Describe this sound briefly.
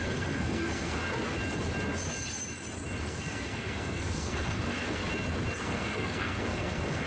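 Coal hopper cars of a freight train rolling past, with the steady rumble and clatter of steel wheels on the rails. A few steady high-pitched tones run over it throughout.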